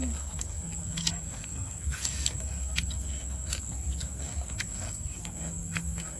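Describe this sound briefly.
Several people chewing food, with many small mouth clicks scattered through.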